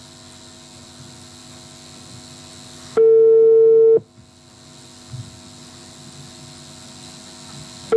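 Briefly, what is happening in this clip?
Telephone ringback tone over the studio phone line.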